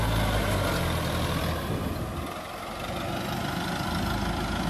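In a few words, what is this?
harvester engine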